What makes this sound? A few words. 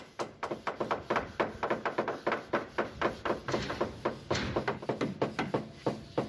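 hammer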